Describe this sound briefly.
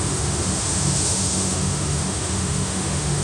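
Compressed-air gravity-feed spray gun hissing steadily as it lays a coat of primer sealer on a truck cab, over a steady low hum.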